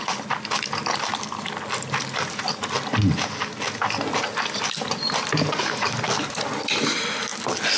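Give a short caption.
Two people eating close to the microphone: chewing, biting and crunching, with many small sharp clicks and taps throughout.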